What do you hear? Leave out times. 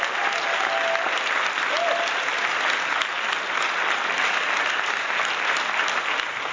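A crowd applauding with steady, dense clapping.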